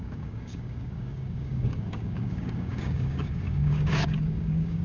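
A motor vehicle's engine hum, heard from inside a parked van, growing louder and rising slightly in pitch as it draws near. Light clicks and a short scrape about four seconds in.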